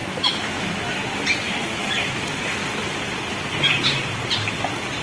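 Small birds giving short high chirps, about half a dozen scattered through, over a steady hiss of falling rain.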